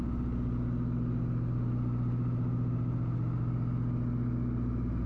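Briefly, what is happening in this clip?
Ford Tri-Motor's radial engines droning steadily in cruise flight, heard from inside the cabin.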